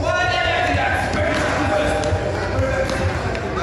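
Children's bare feet thudding on foam mats as they run, about two to three dull thuds a second, with children's high voices calling over them.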